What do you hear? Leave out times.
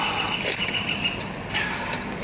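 A long-handled wrench and socket turning a helical earth anchor by hand into the soil: several sharp metal clicks and scrapes as each stroke is pulled round.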